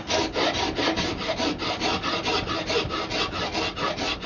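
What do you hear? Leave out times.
Flat hand file rasping across a buffalo horn handle in rapid back-and-forth strokes, shaping the horn down to fit the stick.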